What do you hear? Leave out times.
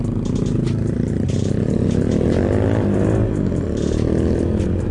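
Motorcycle engine running while riding along.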